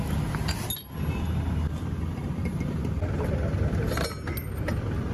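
A few sharp metallic clinks of tools working on a motorcycle's rear wheel, over a steady low rumble.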